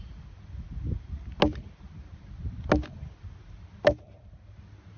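Camp axe chopping into a short round of hard, seasoned wood stood on a log: four sharp blows, a little over a second apart.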